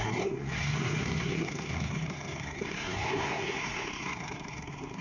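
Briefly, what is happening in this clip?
Mahindra Arjun tractor's diesel engine running.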